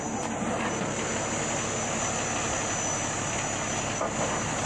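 Fire truck engine running steadily at idle, with a few short clicks about a second in and near the end.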